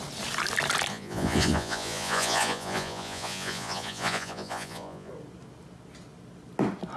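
Water pouring and splashing for about five seconds, then it stops, and a single sharp knock comes near the end.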